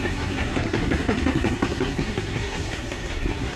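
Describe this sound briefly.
Freight train of tarpaulin-covered wagons passing close by: a steady rumble of wheels on the rails with quick, regular clatter as the wheelsets cross rail joints.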